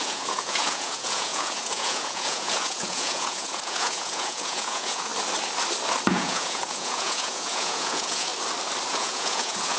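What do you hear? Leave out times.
Dense, steady insect chorus in the evening woods, a fine crackly hiss.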